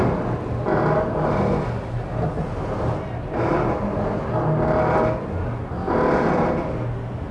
Hamburg New Harbour - Creaking hawser
Creaking hawser of a boat tied to a mole in the new harbour of Hamburg.